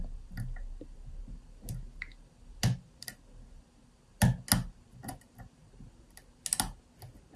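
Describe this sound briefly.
Lock pick working inside a Ruko rim cylinder lock: faint, irregular small metallic clicks and ticks spread out over the whole stretch.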